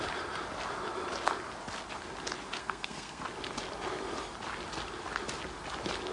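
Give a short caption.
Footsteps of people walking along an overgrown track, heard as a steady run of light, irregular steps and small clicks.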